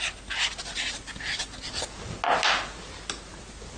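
Plastic modelling tool rubbed over a thin sugar paste petal on a foam pad, soft rubbing strokes a few times a second as the petal edges are thinned. About two and a half seconds in, two sharp knocks in quick succession, the loudest sounds.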